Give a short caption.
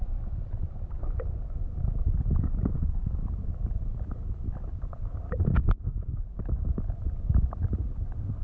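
Muffled low rumbling and gurgling of water moving around a submerged GoPro.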